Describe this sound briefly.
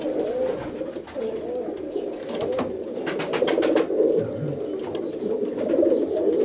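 Domestic roller pigeons cooing continuously in an overlapping, warbling chorus, with a few short rushes of noise.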